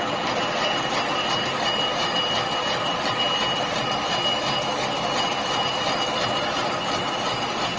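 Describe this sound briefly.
Barbed wire making machine running steadily: gears, shafts and the twisting head clatter in a fast, even rhythm over a steady high whine as wire is fed and twisted.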